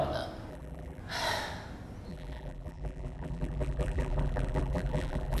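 A train running on rails, a low rumble with fast wheel clatter that grows steadily louder over the second half.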